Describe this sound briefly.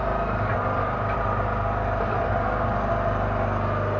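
Kellfri towable mini backhoe's engine running steadily while the boom and bucket work.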